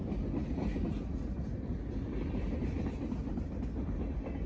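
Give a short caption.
Long freight train of boxcars and tank cars rolling past at speed: a heavy steady rumble of wheels on rail.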